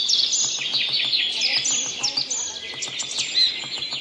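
Many small birds chirping and twittering together, a dense run of short, high, sweeping notes.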